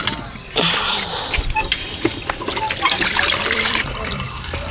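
Water running from a cloth-covered spout and splashing into an aluminium basin as it fills, starting about a second in after a brief clink of the basin.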